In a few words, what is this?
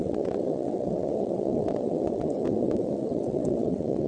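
microphone noise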